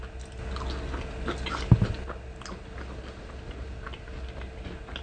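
A person chewing fried okra close to the microphone: scattered small mouth clicks and crunches, with a louder thump about two seconds in, over a faint steady hum.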